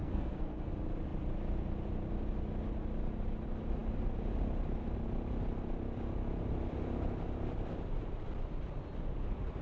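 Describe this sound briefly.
Royal Enfield Classic 350 single-cylinder engine running under a heavy low rumble while the bike is ridden.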